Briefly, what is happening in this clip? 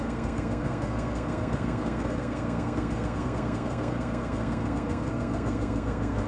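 Polaris Pro RMK snowmobile's two-stroke engine running steadily at idle.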